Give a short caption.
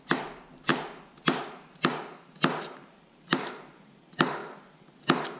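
Kitchen knife chopping a cucumber on a plastic chopping board: about ten evenly spaced cuts, each a sharp knock of the blade on the board with a short crunch through the cucumber.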